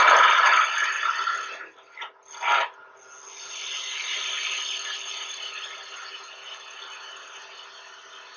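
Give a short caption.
Skew chisel cutting a spinning wooden spindle on a lathe.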